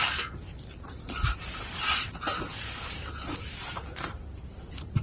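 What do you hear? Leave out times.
Hands kneading and pressing soft, wet bazlama bread dough in a steel bowl: faint, irregular handling noises.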